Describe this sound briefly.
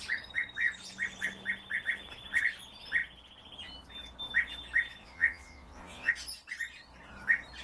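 Caged European goldfinches calling and singing.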